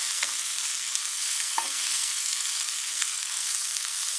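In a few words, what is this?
frying pan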